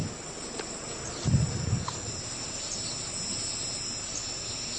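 Outdoor ambience: a steady high-pitched insect chorus, with two low muffled thumps, one just after the start and one about one and a half seconds in.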